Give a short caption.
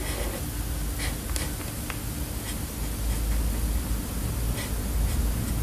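Marker pen rubbing on paper in short coloring strokes, faint, with a few light scratches of the tip, over a low steady hum.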